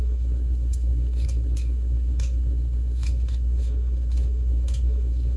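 Steady low electrical hum from the recording setup, with faint, irregular clicks of a computer mouse as the document is scrolled.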